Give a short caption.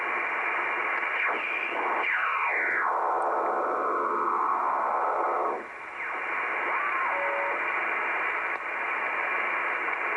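Shortwave receiver in upper-sideband mode giving a steady band-limited hiss of static as it is tuned across the 11 MHz band.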